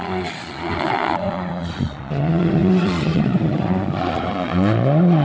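Turbocharged Subaru flat-four boxer engines of rally cars on and off the throttle through a gravel motorkhana course: revs hold, break off and pick up again several times, with a rise and fall in revs near the end. Loose gravel and tyres scrubbing hiss underneath.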